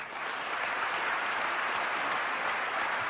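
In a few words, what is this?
applause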